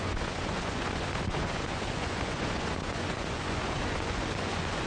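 Steady hiss with scattered clicks and pops from a worn early sound-film soundtrack; the loudest pop comes about one and a half seconds in.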